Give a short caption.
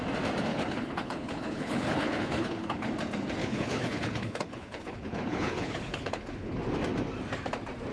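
Norfolk Southern double-stack intermodal freight train rolling past at close range: steel wheels clacking over the rails, the noise rising and falling in a regular rhythm as the well cars go by.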